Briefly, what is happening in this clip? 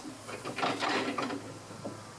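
1965 Bedford J5L tip truck's six-cylinder petrol engine running as the truck pulls up, which the owner says appears to be missing on one cylinder.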